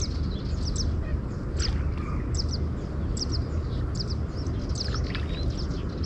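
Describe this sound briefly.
Small birds chirping, many short high chirps repeated over and over, over a steady low rumble.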